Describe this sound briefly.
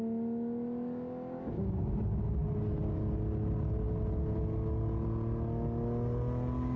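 Porsche 992 GT3's naturally aspirated 4.0-litre flat-six through a Soul Performance competition exhaust, accelerating in long pulls. The engine note climbs steadily in each gear and drops in pitch at each upshift, several times.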